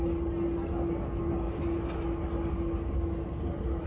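Automated airport shuttle train running, heard from inside the car: a steady low rumble with a constant hum from the drive.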